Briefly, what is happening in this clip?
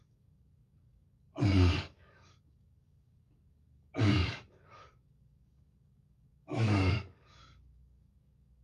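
A man breathing out hard with each push-up.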